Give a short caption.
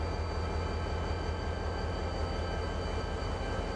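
Train running with a steady pitched whine over a low rumble.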